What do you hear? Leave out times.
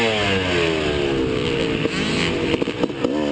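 Motocross bike engine revving hard and dropping off again and again as the rider accelerates, shifts and rolls off for corners and ruts. Heard from a helmet-mounted camera, with wind rushing on the microphone.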